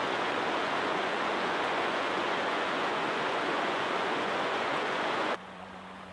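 Steady rushing water noise that cuts off abruptly about five and a half seconds in, leaving a faint steady low hum.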